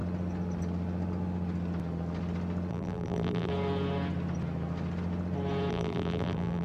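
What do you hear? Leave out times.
Heavy vehicle engine running steadily at a low, even pitch.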